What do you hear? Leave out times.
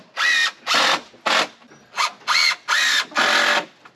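Cordless drill driving screws into wooden roof rafters in a quick series of short trigger bursts, each rising in pitch as the motor spins up.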